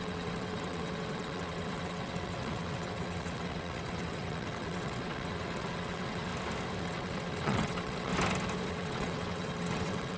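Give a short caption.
Isuzu Cubic bus's V8 diesel engine heard from inside the cabin.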